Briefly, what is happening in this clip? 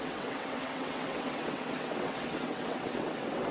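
Jet ski engine running at speed.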